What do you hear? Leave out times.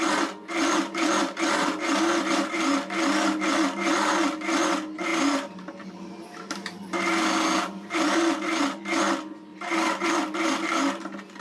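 Sewing machine stitching a blouse sleeve and its lining together along the seam.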